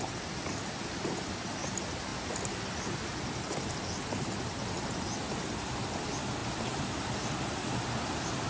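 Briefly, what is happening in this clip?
Steady rushing noise of flowing floodwater, its tone shifting a couple of times along the way.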